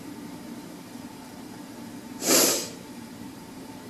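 A single short, sharp breath through the nose, a sniff or snort, about two and a half seconds in, over a steady low room hum.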